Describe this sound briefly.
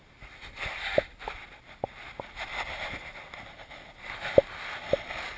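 Muffled underwater noise heard through a GoPro HD's sealed waterproof housing.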